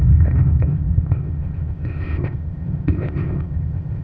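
A steady low rumble with a few faint scuffs and ticks, picked up by the onboard camera microphone of a crashed Syma X5SC quadcopter.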